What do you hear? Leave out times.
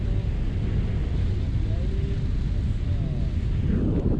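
Wind buffeting the action camera's microphone during a tandem paraglider flight: a loud, low rumbling rush that eases briefly a couple of times.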